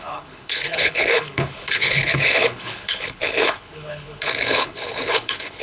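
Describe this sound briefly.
A flat tool rubbed and scraped against the bent corner of an iPad's metal housing in a series of rasping strokes, working the corner back into shape.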